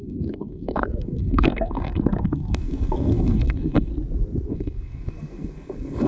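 Muffled gurgling and sloshing of water through a camera microphone held underwater, with scattered sharp clicks and splashes. It turns to open surface splashing about six seconds in as the camera breaks the water beside a shark's fin.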